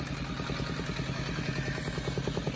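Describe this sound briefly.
Petrol-engine tamping rammer running steadily, its foot pounding the loose fill soil in a fast, even rhythm to compact it.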